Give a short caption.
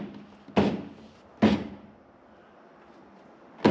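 Hand slaps on a new door panel of a VW Beetle, knocking its retaining clips home into the door.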